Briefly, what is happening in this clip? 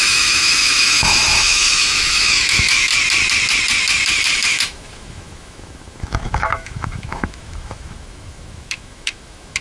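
Plastic Lego Technic gear train of a 42025 cargo plane model whirring and clattering with fast clicks as the model is worked, in two long stretches.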